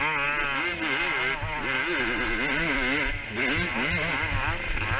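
Motocross bike engine running hard and close up, its pitch swinging rapidly up and down as the rider works the throttle and gears over the track.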